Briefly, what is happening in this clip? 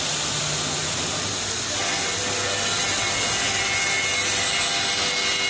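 CNC multi-blade wood panel saw ('4+2' saw blades) cutting a wooden board: a steady whine of spinning saw blades over the noise of the cut.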